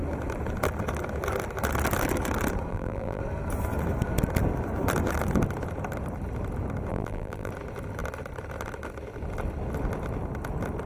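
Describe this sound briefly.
Electric bike ridden along a paved path.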